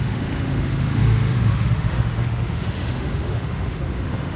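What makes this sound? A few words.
traffic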